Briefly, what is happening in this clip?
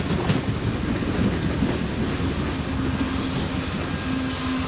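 Diesel freight train passing close.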